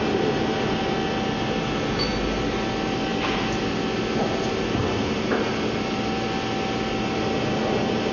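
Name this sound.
CNC lathe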